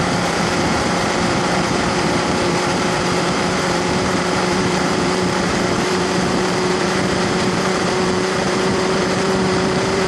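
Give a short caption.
Onboard sound of a Skip Barber 2.0-litre formula car's engine under full throttle, its note rising.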